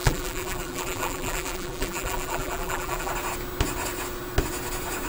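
Coloured pencil shading lightly on drawing paper: a faint, continuous scratching with a few small ticks.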